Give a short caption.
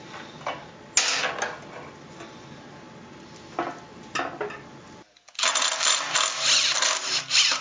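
Scattered clicks and clinks of metal parts over a steady low hum.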